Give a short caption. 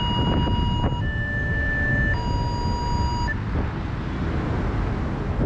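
Railway level-crossing warning alarm, an added recording.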